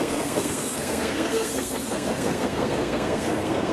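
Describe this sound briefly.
Freight train cars rolling past close by: a steady rumble of wheels on rail with repeated clicks as the wheels cross rail joints.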